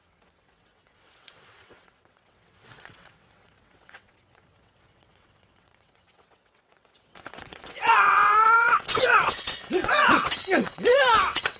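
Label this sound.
battle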